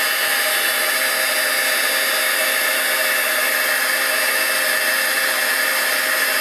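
Embossing heat gun running steadily, blowing hot air on embossing powder on a paper snowflake to melt it: an even motor whir with a constant hum and airy hiss.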